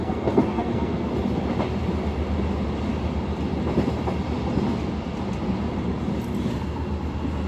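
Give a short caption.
MR-class diesel multiple unit running along the line: a steady low drone of the running train, with a few sharp clicks of the wheels over the track.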